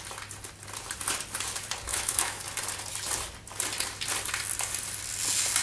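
Thin clear plastic packaging crinkling faintly in the hands in short, irregular crackles as the bag is pulled open.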